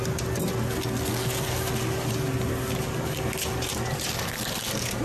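Paper sandwich wrap crinkling and rustling in gloved hands as subs are rolled up and wrapped, with scattered sharp crackles throughout.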